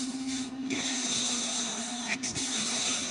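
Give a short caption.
Wood lathe running with a steady hum while a hand-held turning tool cuts a spinning birch blank, a dry scraping hiss of shavings coming off. The cutting sound breaks off briefly a couple of times as the tool comes off the wood.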